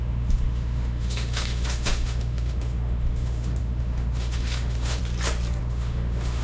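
Foil wrappers of Panini Mosaic football card packs crinkling and tearing as packs are opened and cards are handled, in short crackly bursts. A steady low hum runs underneath.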